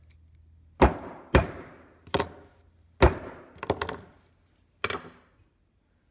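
About seven sharp blows on a Samsung phone battery lying on a concrete floor, unevenly spaced and each with a short ringing tail.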